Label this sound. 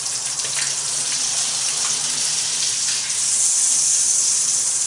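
frying fish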